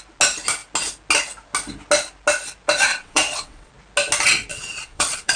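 A spoon scraping tomato sauce out of a bowl onto the vegetables in a tajine: short scrapes and clinks, about three a second, with a short pause about four seconds in.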